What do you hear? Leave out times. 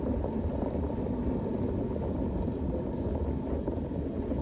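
Mountain bike being ridden on a trail: steady wind noise on the microphone mixed with the rattle of the bike.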